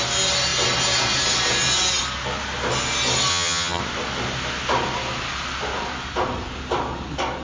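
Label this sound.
hydraulic lift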